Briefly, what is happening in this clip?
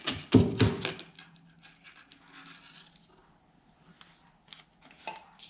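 Clattering and clinking as the metal power steering pump and its parts are handled and knocked about on a workbench.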